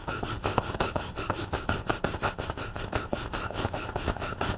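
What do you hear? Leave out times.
Bow drill in use: a poplar spindle sawed back and forth by a bow grinds in a willow hearth board, a fast continuous wooden rubbing with a steady high squeak running through it. The hearth is smoking, the friction charring the wood toward an ember.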